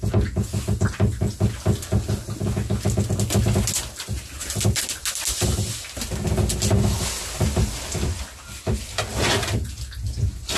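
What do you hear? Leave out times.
Two puppies eating from a metal pan: rapid wet chewing, lapping and smacking, with sharper clicks standing out now and then.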